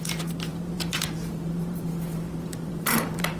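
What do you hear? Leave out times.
Small clicks, taps and rustles of fingers handling little kit pieces and a paintbrush on a cutting mat.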